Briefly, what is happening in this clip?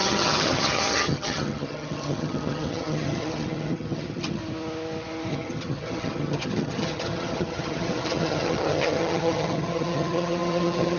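A 1988 Honda CRX Si's four-cylinder engine under racing load, heard from inside the cabin.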